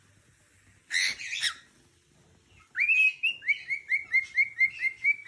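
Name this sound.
cockatiel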